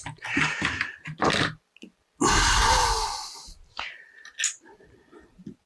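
Light clicks and taps of a computer motherboard being handled and set down on a rubber desk mat, with one sharper click about one and a half seconds in. A breathy sigh lasting about a second comes near the middle.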